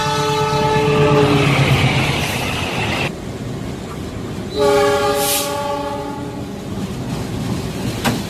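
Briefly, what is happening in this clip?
Diesel locomotive horns.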